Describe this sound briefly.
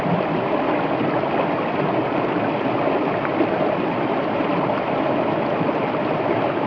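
Shallow stream flowing over rocks: a steady rush of running water.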